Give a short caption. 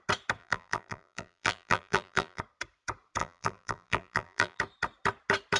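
Wooden pestle pounding roasted mắc khén (prickly ash) seeds in a small bowl.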